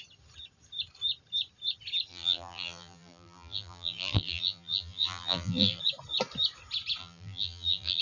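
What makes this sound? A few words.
bird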